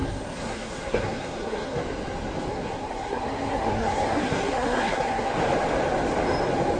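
Running noise of a JR East 209-series electric train under way, heard from inside the passenger car: a steady rumble of wheels on the rails that grows a little louder about halfway through.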